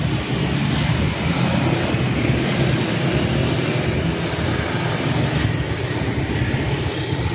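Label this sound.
road traffic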